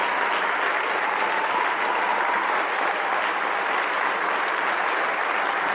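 Audience applauding: dense, steady clapping that holds at an even level throughout.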